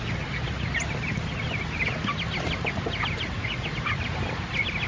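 Young chickens peeping: a fast, irregular run of short, high cheeps, faint, over a low steady background noise.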